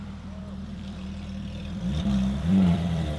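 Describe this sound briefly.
Sports car engines.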